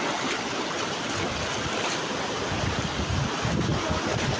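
Shallow surf washing steadily over a flat, algae-covered rock shore, with wind buffeting the microphone in low rumbles that grow stronger toward the end.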